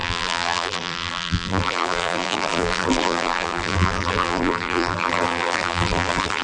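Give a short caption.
River water flowing and lapping.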